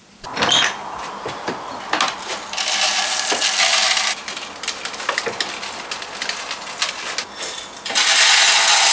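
Seed shaken out of a small metal frying pan, two spells of grainy, rattling hiss, with a sharp click about half a second in.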